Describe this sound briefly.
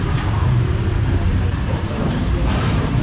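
Busy street-eatery ambience: a steady low hum of street traffic under background chatter of diners.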